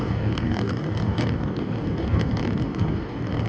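Steady road and engine noise inside a moving car's cabin, a low rumble with a few faint knocks.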